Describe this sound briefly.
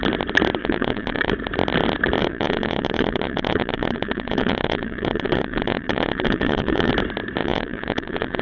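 Mountain bike ridden fast over a rough forest dirt trail, heard through a bike-mounted camera: a continuous clattering of rattles and knocks from the bike and mount jolting over the ground, mixed with tyre and wind noise.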